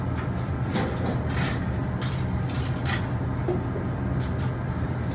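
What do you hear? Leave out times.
Steady hum of laboratory equipment.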